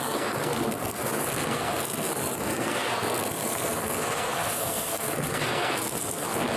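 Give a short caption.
Vacuum cleaner running with its nozzle pushed into a pile of beads, pebbles, foam bits and coins on carpet. A steady motor whine runs under debris rattling up the nozzle, and the pitch dips and rises again and again.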